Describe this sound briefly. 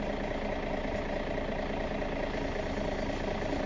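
Mercedes-Benz Citaro facelift city bus's engine idling steadily while the bus stands still.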